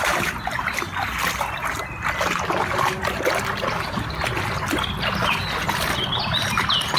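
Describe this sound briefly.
Dog wading in a shallow stream, its legs splashing and sloshing through the water in irregular bursts, with birds chirping at times.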